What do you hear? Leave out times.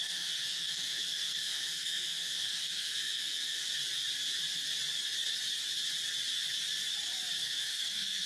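Steady insect chorus: an unbroken high-pitched drone that neither rises nor falls.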